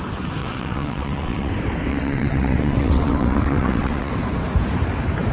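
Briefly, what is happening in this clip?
Cars driving past on the road, their tyres and engines swelling as they approach and pass, with wind rumbling on the microphone.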